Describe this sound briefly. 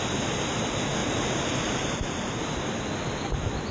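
Loud, steady rushing of a swollen mountain river's waterfalls and chutes, heard close to the water.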